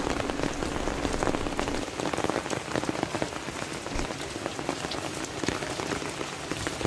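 Steady rain falling, heard as an even hiss made of many small drop impacts.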